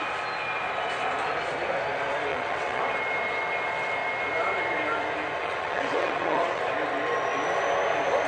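Indistinct chatter of several people talking at once, with a few thin steady high tones running underneath.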